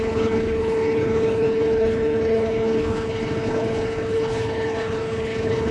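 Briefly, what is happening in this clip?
Hydraulic cardboard baler's power unit running, a steady motor-and-pump hum with a constant pitch.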